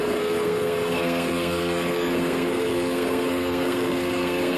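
Ducati Panigale 1199 sportbike's V-twin engine running steadily at high revs in sixth gear at high speed, one even engine note.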